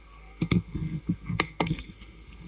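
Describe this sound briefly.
Computer mouse clicks and keyboard key taps.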